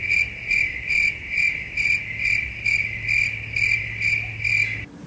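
A cricket chirping steadily, a little over two chirps a second, over a faint low hum; both cut off suddenly about four and a half seconds in.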